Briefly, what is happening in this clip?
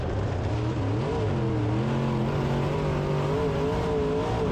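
Dirt late model race car's V8 engine at racing speed, heard from inside the car.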